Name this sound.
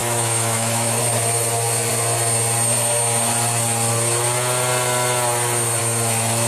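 vacuum cleaner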